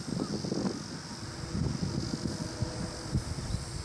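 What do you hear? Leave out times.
Wind buffeting the microphone in uneven gusts over a steady high-pitched insect drone and a faint low hum.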